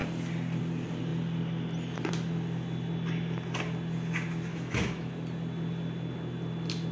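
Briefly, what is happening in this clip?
Plastic serving plate and red plastic jelly mould knocking and clicking as they are handled, turned over and set down to unmould a gelatin.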